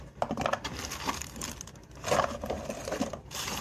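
Wooden chew treats and their packets being handled and dropped into a cardboard box, making several separate bursts of rustling and knocking.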